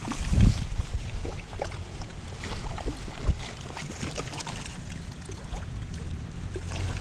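Wind rumbling on the microphone, with scattered light clicks and knocks.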